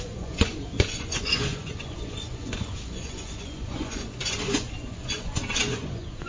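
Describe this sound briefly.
Knife peeling a raw potato by hand.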